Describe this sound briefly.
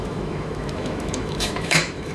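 Scattered light clicks and rustles of cables and plastic connectors being handled inside an open desktop PC case.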